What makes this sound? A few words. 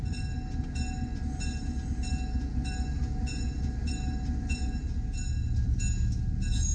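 train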